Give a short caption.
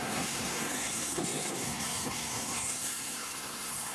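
Kobelco hydraulic excavator's diesel engine running under load while it works its boom and bucket to load soil into a dump truck, with a couple of brief squeals.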